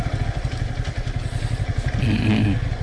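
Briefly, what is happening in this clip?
Motorcycle engine running as the bike rides slowly over loose sand, its pitch rising and falling with the throttle.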